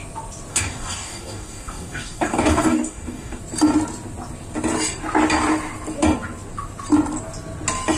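A metal spatula scraping the dosa pan and clinking on a ceramic plate as tiny dosas are lifted off and set down: a run of irregular knocks and short scrapes, the sharpest about four and six seconds in.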